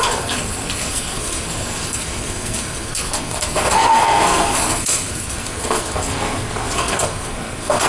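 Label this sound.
roasting pan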